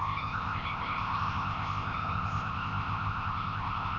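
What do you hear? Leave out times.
Several emergency-vehicle sirens wailing at once, overlapping, each slowly sweeping up and down in pitch.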